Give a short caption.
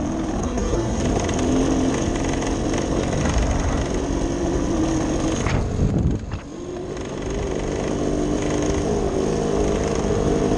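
Engine of a trail vehicle running at a steady cruise.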